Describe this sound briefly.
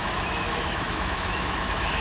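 Heavy diesel truck engine running steadily.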